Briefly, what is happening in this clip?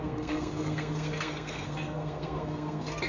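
Steady machine hum with irregular metallic clicks, snips and scrapes from large scissors cutting rubber hose and hose pieces being handled on a metal workbench.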